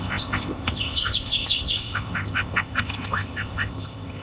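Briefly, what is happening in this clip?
Mallard duck giving short, soft calls over and over.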